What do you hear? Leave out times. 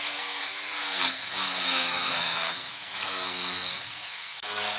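Electric jigsaw cutting through a wooden board, its motor pitch wavering as the blade works along a curve.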